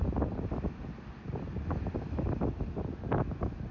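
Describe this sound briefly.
Diesel passenger train moving through the station: a steady rumble with many irregular clanks and knocks of wheels on the track.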